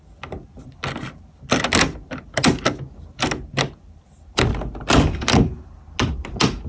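About a dozen sharp taps at irregular intervals, several in quick pairs, the loudest a little past the middle.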